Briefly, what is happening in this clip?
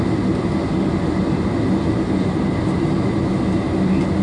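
Steady cabin noise inside a Boeing 747-400 taxiing, with the engines at low taxi power and the cabin air hum making an even rumble and a faint steady high tone.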